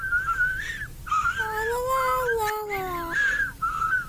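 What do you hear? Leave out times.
A child's voice whimpering and crying without words in high, wavering tones.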